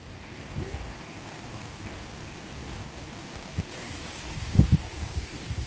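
Steady hiss of wind in garden trees and bamboo, with a few short low thuds, the loudest about four and a half seconds in.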